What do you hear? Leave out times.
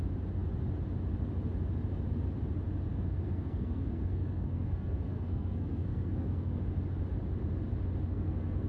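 A car driving along a road: a steady, even low rumble of engine and tyres that does not change.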